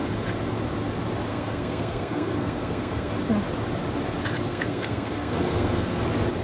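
Steady background noise with a low hum, broken by a few faint ticks near the middle.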